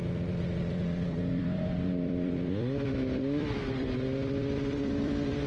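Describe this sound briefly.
Ski-Doo Summit X snowmobile's two-stroke 800 engine running under way.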